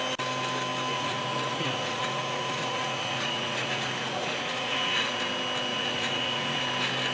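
Electric stand mixer running steadily, its wire whisk beating eggs into a liquid batter in a stainless steel bowl. It gives an even motor hum and whine.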